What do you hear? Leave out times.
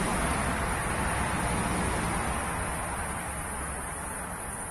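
Outdoor background noise.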